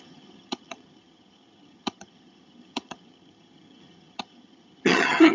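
Computer mouse button clicking: three quick double clicks about a second apart, then a single click. A short burst of voice follows near the end.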